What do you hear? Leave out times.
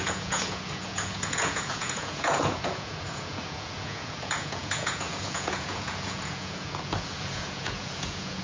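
A small ball batted about by a Norwegian Forest Cat on a wooden floor: many quick, irregular light clicks and taps as it is hit and skitters.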